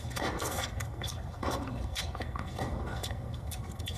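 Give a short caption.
Tennis rally on a hard court.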